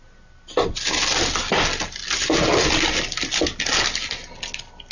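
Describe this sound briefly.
Clear plastic packaging crinkling and rustling as it is handled: the sleeve of a flat wooden puzzle and small wrapped candy packets.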